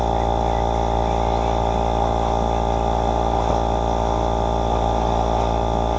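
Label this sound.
electrical hum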